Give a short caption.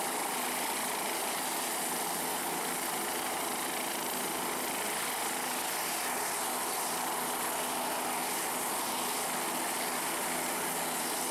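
Bell 407GX helicopter running steadily with its main and tail rotors turning, just before lift-off: a constant high turbine whine over the rush of the spinning rotors. Its source is a single Rolls-Royce 250 turboshaft engine.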